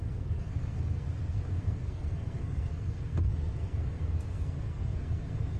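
Steady low rumble of a car heard from inside its cabin, with a single short thump about three seconds in.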